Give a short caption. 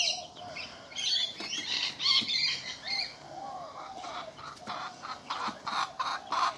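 Chickens in a wire run calling: repeated clucks and short high chirps and squawks.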